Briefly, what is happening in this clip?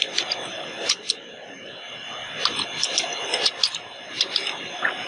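Computer keyboard being typed on: irregular key clicks.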